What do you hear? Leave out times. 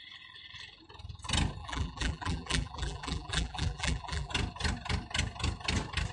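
Single-cylinder diesel engine of a homemade tracked farm carrier, hauling about fifty bags of rice, chugging hard in rapid even beats.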